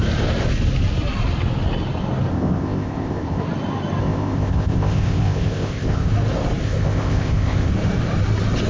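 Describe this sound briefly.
Road traffic: a steady low rumble of motor vehicles moving through city streets.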